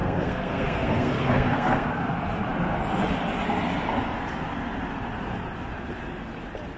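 A car passing on the street, its engine and tyre noise swelling about half a second in and fading as it drives away.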